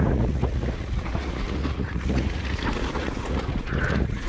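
Heavy wind noise buffeting the microphone, with the rattle and clatter of a mountain bike ridden over rough trail.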